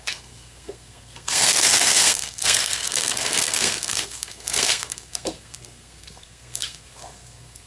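Plastic bag crinkling right by the microphone: a loud rustle starting about a second in, then broken crinkles for about three seconds more, and a couple of faint clicks after.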